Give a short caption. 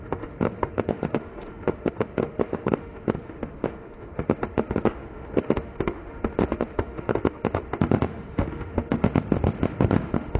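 Fireworks display.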